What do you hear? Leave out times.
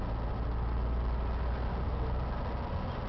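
Car driving at highway speed, heard from inside the cabin: a loud, steady drone of engine and road noise.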